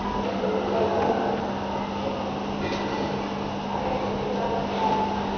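Steady low background hum with a constant low tone, like a room's machine hum, and a faint tick about two and a half seconds in.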